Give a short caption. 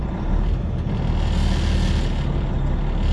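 Semi truck's diesel engine running with a steady low rumble, heard from inside the cab as it creeps along.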